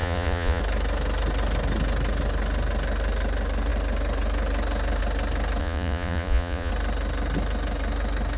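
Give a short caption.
Truck engine idling steadily, heard up close in the open engine bay.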